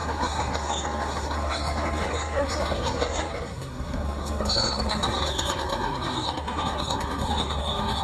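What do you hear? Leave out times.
Bulldozer's diesel engine running steadily under load, with a constant low hum and a spread of mechanical noise.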